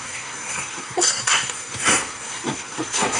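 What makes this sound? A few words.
puppies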